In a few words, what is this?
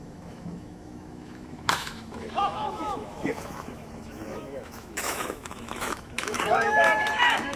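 baseball bat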